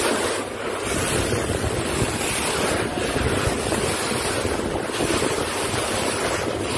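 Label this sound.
wind noise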